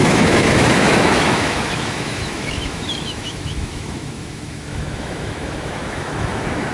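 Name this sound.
ocean waves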